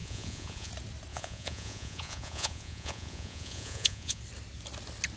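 Scattered small clicks and crinkles of a plastic food-handling glove and plastic sheet as rice is picked up and eaten by hand, over a steady low rumble.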